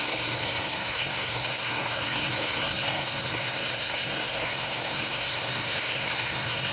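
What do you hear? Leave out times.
Kitchen tap running steadily, the stream of water splashing into the sink and down the drain and spattering off a handheld water tester held in it.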